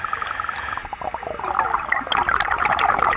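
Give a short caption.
A scuba diver breathing underwater through a regulator: quieter stretches of breathing broken by gurgling rushes of exhaled bubbles, several times.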